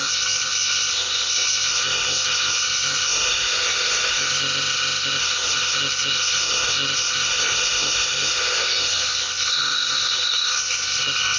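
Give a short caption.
Motors and propellers of a BetaFPV Aquila16 tiny-whoop FPV drone whining steadily at a high pitch.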